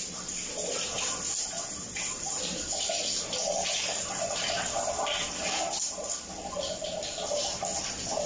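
Handheld bidet sprayer jetting water onto a toilet seat and into the bowl: an uneven hiss of spray with splashing.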